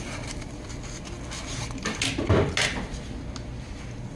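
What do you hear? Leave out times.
Hands unpacking a multitool and its packaging: a cardboard box, a nylon pouch and a small plastic bit case handled against a tabletop, with scattered rustles, scrapes and sharp clicks.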